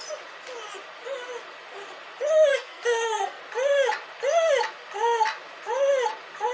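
A dog crying in short whines that rise and fall in pitch, faint at first, then louder and regular from about two and a half seconds in, roughly one and a half cries a second.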